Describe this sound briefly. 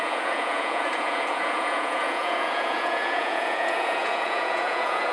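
Several model diesel locomotives running together on a layout, making a steady mechanical running drone with humming tones, and people's voices murmuring over it.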